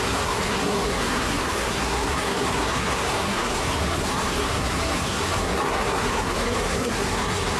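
Buckfast honeybees buzzing at the hive entrance: a steady hum, with single bees' wingbeat tones wavering up and down as they fly close past, swelling a little after the middle.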